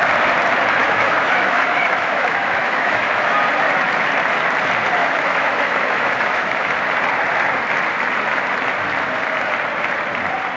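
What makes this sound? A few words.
audience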